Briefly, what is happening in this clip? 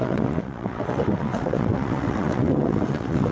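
Tatra T3 trams rolling over track crossings: a steady rumble with irregular wheel knocks and clatter over the rail joints.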